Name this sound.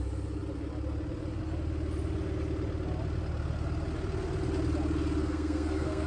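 truck engine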